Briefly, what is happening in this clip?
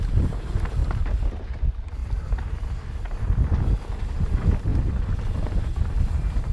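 Wind buffeting the microphone of a helmet camera on a moving mountain bike, over a steady low rumble and irregular jolts as the bike rolls over a rough dirt trail.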